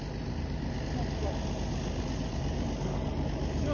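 A vehicle engine running steadily at idle: an even, low, pulsing rumble.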